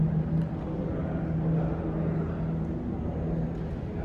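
Ambient noise of a large indoor convention hall: a steady low hum over a constant wash of background noise.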